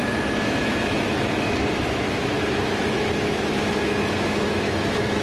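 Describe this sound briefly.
Fendt Ideal 9T combine harvesting soybeans, its engine and threshing machinery running steadily under load with a constant hum and whine.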